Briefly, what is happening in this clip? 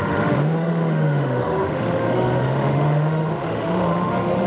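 A field of historic touring and muscle-car engines racing together, several engines heard at once. Their pitches rise and fall over and over as the cars accelerate and change gear.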